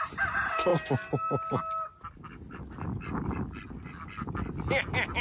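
Domestic geese honking: a quick run of calls in the first two seconds and another cluster of calls near the end.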